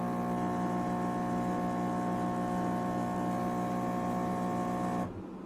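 Gaggia Brera super-automatic espresso machine's pump humming steadily while it brews a shot of espresso, then cutting off abruptly about four and a half seconds in as the shot ends.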